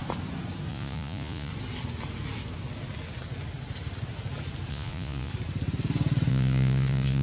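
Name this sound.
engine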